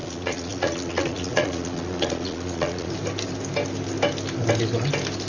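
Chicken frying in shallow hot oil in a steel pot, sizzling with many small pops as a plastic spoon scoops the oil and pours it over the top of the meat, which is not fully submerged. A steady low hum runs underneath.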